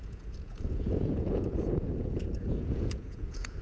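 Wind buffeting the camera microphone: a low rumble that swells about a second in and eases near the end, with a few faint ticks.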